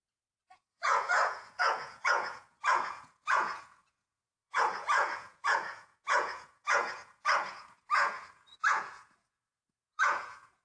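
Dog barking repeatedly, about two barks a second, in two runs with a short break between them, then a single bark near the end.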